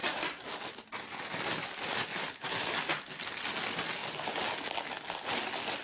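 Clear plastic film crinkling and crackling continuously as it is handled and pulled off a fabric shoulder bag.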